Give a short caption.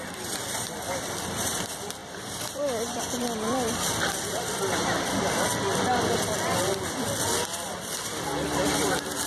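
Indistinct chatter of people talking nearby, over a steady crackling noise.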